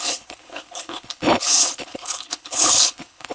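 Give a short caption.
Crunching and chewing of spicy pickled napa cabbage: many small crisp crunches in quick succession.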